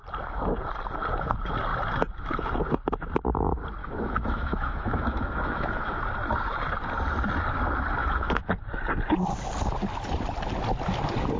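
A boat moving over open water, a steady rumble with wind on the microphone; a higher hiss joins about nine and a half seconds in.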